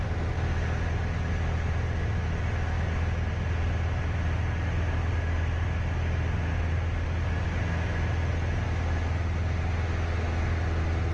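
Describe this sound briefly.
Steady drone of a small training airplane's engine and propeller, heard inside the cabin in flight, with a strong low hum that does not change.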